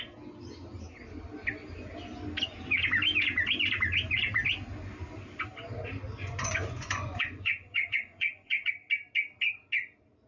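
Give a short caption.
Female yellow-vented bulbul (trucukan) giving its breeding-season call.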